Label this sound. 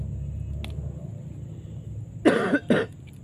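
cough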